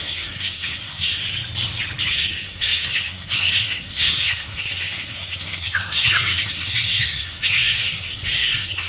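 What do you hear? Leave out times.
Birds chirping and twittering throughout, in quick repeated notes.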